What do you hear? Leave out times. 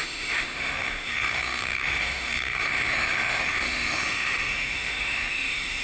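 Radio-controlled helicopter in flight, its rotor and motor making a steady high whine.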